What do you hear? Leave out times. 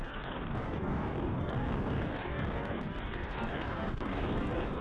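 Wind rushing over the microphone of a skier's camera during a fast descent, mixed with skis scraping over hard-packed snow.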